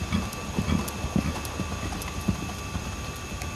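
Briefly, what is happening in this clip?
Hoofbeats of a pony moving on arena sand.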